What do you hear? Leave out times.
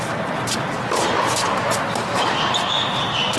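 Tennis ball being struck by rackets and bouncing on the court during a baseline rally.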